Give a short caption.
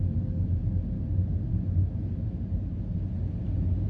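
Car driving on a wet road, heard from inside the cabin: a steady low rumble of engine and tyre noise.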